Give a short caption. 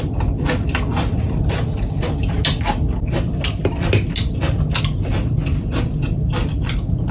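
Close-up chewing of a crisp pickle: many short, sharp crunches through the whole stretch.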